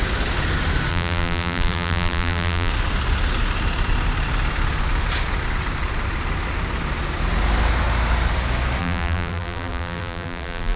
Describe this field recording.
Walking on the road, Traffic sound, The town, Bird calls